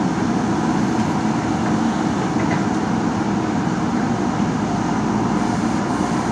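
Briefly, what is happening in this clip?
JCB backhoe loader's diesel engine running steadily under load as the backhoe digs, with a few faint clicks over it.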